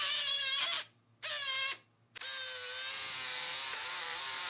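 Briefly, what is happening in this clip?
Surgical oscillating bone saw cutting the tibia of a plastic saw-bone knee through a cutting block during the tibial resection.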